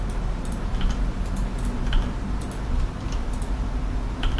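Computer mouse and keyboard clicks, short and irregular, about two or three a second, over a low steady hum.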